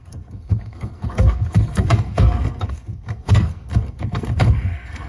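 Irregular clicks, knocks and light thuds of hands working at plastic and metal parts inside a hot tub's equipment bay, around the control box.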